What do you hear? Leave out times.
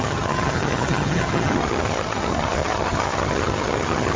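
Heavy rain pouring onto paved ground, a steady, even hiss of falling drops.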